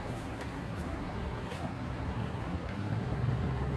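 Steady outdoor background noise, heaviest in the low end, with a few faint clicks.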